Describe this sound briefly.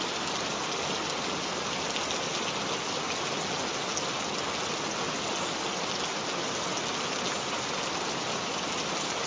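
Steady rain falling, an even hiss with faint ticks of single drops.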